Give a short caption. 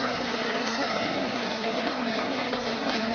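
Mushroom sauce simmering in a pan, a steady bubbling hiss, with faint rustles as handfuls of fresh kale are dropped in. A steady low hum runs underneath.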